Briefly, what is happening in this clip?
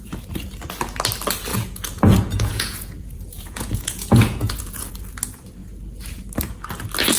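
Hands squeezing, stretching and folding thick slime in a glass bowl, giving irregular sticky squelches and crackling pops.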